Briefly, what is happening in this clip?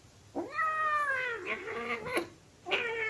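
Kitten meowing while an adult cat pins and wrestles it in play-fighting.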